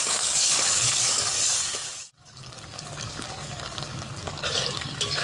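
Paneer cubes sizzling as they fry in hot mustard oil in a metal karahi, stirred with a metal spatula. The sizzle cuts off abruptly a little over two seconds in, then comes back quieter with a few clicks.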